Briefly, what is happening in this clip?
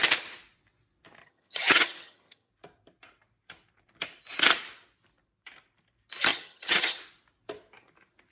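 DeWalt cordless impact driver hammering in short bursts, about a dozen of them, running down the front pump bolts of a Mopar 904 transmission one after another in a crisscross pattern so the pump draws down evenly into the case.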